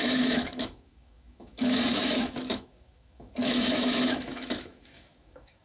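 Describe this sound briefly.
Sewing machine stitching a seam in three short runs.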